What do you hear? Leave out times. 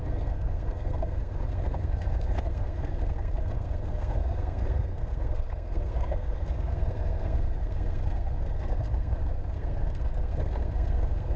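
Piper Archer's four-cylinder Lycoming engine and propeller running steadily at low taxi power, heard from inside the cabin as an even, low drone.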